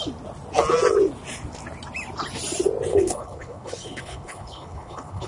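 Rock pigeons cooing: three low, arched coos, with brief flutters of wings.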